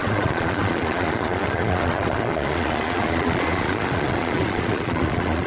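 Steady city street noise from traffic passing on the road close by.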